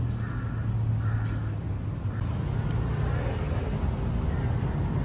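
Steady low rumble of road traffic close by.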